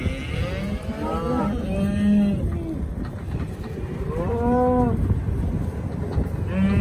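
Black beef cattle in a corral mooing: three or four calls a few seconds apart, the last one short, over a steady low background noise.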